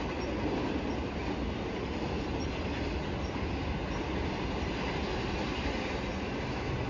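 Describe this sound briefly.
Double-stack container train's cars rolling past steadily, steel wheels running on the rails.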